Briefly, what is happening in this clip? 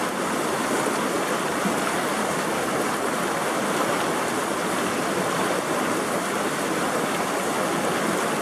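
River rapids.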